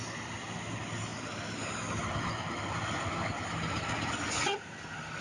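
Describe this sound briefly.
Sugarcane harvester and the truck and tractor hauling its cane trailers running at work in the field, heard in several short cuts with a steady engine hum.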